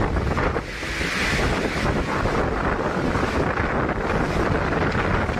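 Strong wind blowing hard across the microphone, a loud, steady rush of wind noise.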